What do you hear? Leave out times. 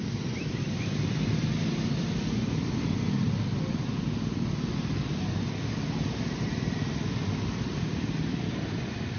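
Motorbike and scooter traffic.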